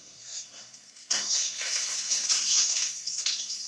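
Metal spoon clinking and scraping in a small steel bowl. About a second in, a loud steady hiss starts suddenly and carries on.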